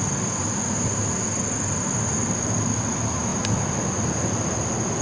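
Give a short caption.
Steady high-pitched chorus of insects, a continuous shrill tone, over a low even rumble.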